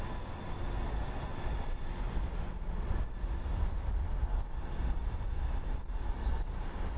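Loud, steady low rumbling noise that flutters in level and never breaks off, with a fainter hiss above it.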